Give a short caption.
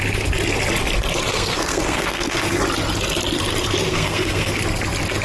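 Swimming-pool water trickling and splashing steadily over a low, steady hum.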